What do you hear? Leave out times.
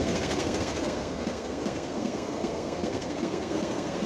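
Amtrak Cascades Talgo passenger train sounding its horn for the crossing.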